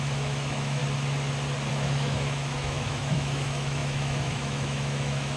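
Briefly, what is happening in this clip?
Electric stand fan running steadily: a constant motor hum under an even whoosh of moving air.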